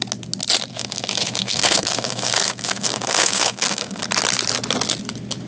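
Foil wrapper of a 1991 Fleer football card pack being torn open and crumpled by hand: dense crinkling and crackling that thins out about five seconds in.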